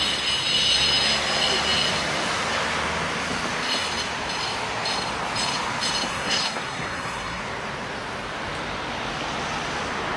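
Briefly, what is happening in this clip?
City street traffic passing.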